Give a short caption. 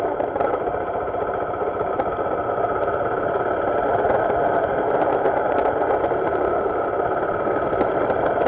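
Motorcycle engine running steadily.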